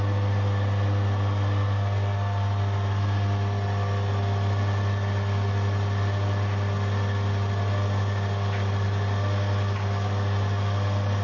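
Electric bakery dough mixer running steadily, a deep, even motor hum as its hook turns the flour and liquid in the steel bowl.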